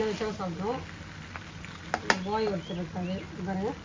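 Flat noodles with prawns frying in a wok, a light sizzle under a voice, with one sharp clack of the spatula or bowl against the pan a little after two seconds in.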